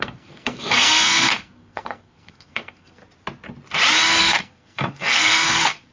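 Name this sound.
drill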